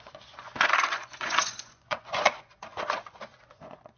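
Small game number tokens tipped out of a plastic box insert onto a table, clattering in a dense burst about a second in, followed by several separate clicks as they settle and are spread out.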